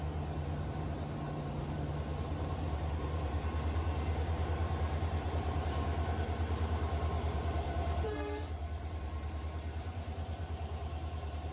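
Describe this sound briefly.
WDP4D diesel-electric locomotive's EMD 16-cylinder two-stroke engine throbbing steadily as the locomotive rolls in and stops right alongside.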